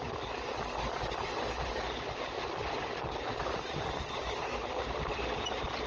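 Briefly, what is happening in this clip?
Indian Railways express passenger train running, heard from on board: a steady rumble of wheels on rail, with a few sharp clacks as the wheels pass over rail joints.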